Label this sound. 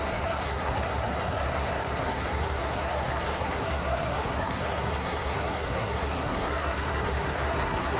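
diesel engine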